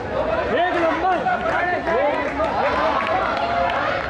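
A single sharp crack as a cricket bat strikes the ball, followed by several voices shouting and cheering over each other, swooping up and down in pitch, as the shot goes for six.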